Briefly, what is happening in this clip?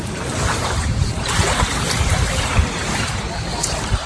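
Wind buffeting the microphone in uneven gusts, over the gentle wash of small waves at the shoreline.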